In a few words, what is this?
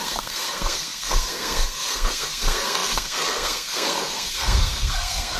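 footsteps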